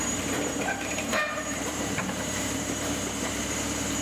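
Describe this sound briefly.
Heavy machinery running steadily: a Komatsu excavator's diesel engine droning under load while it pushes a patrol boat's launching cradle down a slipway.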